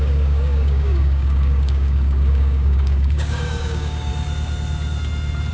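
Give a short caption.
A purse seiner's engine and deck hydraulics running with a steady low drone.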